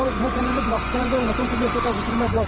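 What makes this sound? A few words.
vehicle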